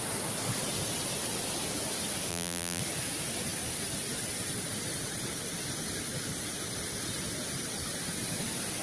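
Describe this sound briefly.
Mountain river waterfall in full flow: white water rushing steadily down a rocky chute.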